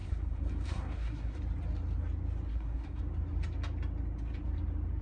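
Steady low mechanical hum, with scattered soft wet clicks and squelches from hands working shampoo lather into a small dog's wet coat.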